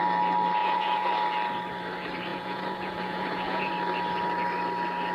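Emergency Alert System two-tone attention signal, two steady tones sounded together, coming over AM radio through the radio's speaker with static and a low hum underneath. It marks the start of an EAS required monthly test message.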